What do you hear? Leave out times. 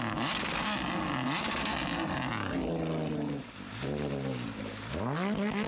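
Stand-up jet ski engine revving up and down in repeated blips.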